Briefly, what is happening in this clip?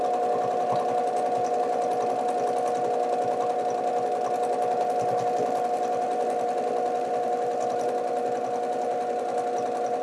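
Domestic sewing machine running at a steady speed and stitching without pause, with a steady whine. The quilt is guided by hand under the free-motion quilting foot.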